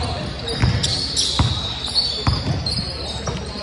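Basketball dribbled on a hardwood gym floor: about five bounces, a little under a second apart.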